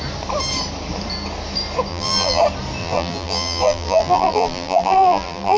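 Infant crying in short, fussy bursts that come faster and louder in the second half, the loudest about four and a half seconds in.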